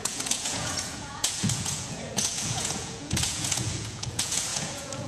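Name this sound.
jump rope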